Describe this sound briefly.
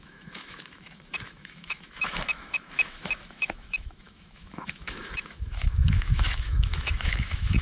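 Handheld metal-detecting pinpointer beeping in runs of short, quick high pips as its probe is worked through loose soil, signalling metal close to the tip.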